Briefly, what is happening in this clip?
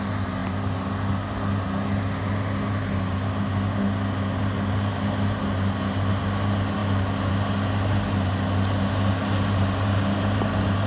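Fendt 930 Vario tractor's engine running under steady load while pulling a Krone Big Pack 1290 HDP XC large square baler as it picks up straw. The steady hum of engine and baler grows gradually louder as the rig approaches.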